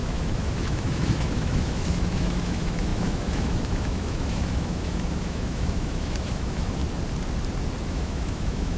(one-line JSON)
{"title": "Lithuania, Vyzuoneles, cellophane and plane", "date": "2012-08-28 17:00:00", "description": "sound debris in a nature: cellophane in the wind and a plane in the sky...", "latitude": "55.51", "longitude": "25.52", "altitude": "136", "timezone": "Europe/Vilnius"}